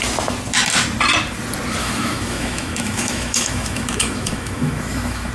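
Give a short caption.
Small clicks and scrapes of metal tweezers and a plastic pry tool working the loudspeaker module loose from a smartphone's frame.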